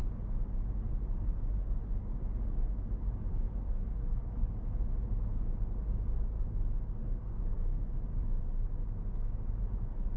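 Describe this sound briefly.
Steady rumble of a car driving along at road speed, engine and tyre noise heard from inside the moving car, heaviest at the low end with a faint steady hum.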